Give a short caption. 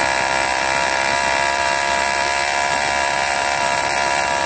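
80cc Wildcat P.K80 two-stroke engine running steadily while riding at cruising speed, its pitch wavering slightly.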